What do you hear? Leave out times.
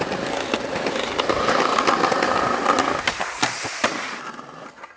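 Skateboard wheels rolling over concrete, with repeated sharp clacks of the board popping and landing.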